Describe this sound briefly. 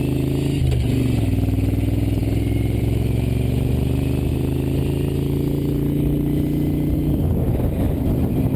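Moto Guzzi motorcycle engine pulling up through the gears.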